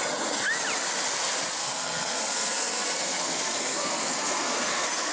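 Ocean surf breaking and washing up the sand: a steady rush of foamy water that swells in early and fades away near the end. A brief high-pitched squeal cuts through about half a second in.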